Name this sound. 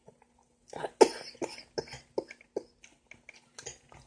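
cough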